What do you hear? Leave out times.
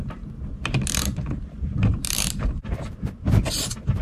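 Hand tools working small metal parts on an RC buggy's front shock tower and shocks.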